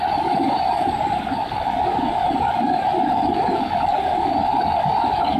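Waterfall rushing steadily, a continuous band of water noise with an uneven lower churning beneath it.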